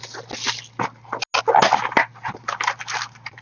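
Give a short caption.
A trading-card box being torn open and its foil-wrapped pack handled: irregular crinkling, rustling and tearing of cardboard and foil wrapper.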